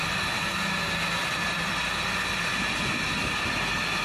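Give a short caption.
Railway works train passing close by. First the diesel engine of a Vossloh G 1206 locomotive runs with a steady hum.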